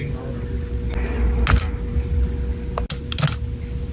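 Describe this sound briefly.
Small, irregular clicks and taps of a repair tool on an opened iPhone's board, shields and flex-cable connectors as they are pried and unclipped, with a faint steady hum underneath.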